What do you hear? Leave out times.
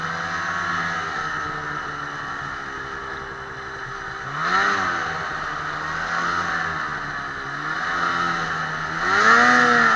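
A Ski-Doo 800R snowmobile's two-stroke twin engine running under way, its pitch rising and falling as the throttle is worked.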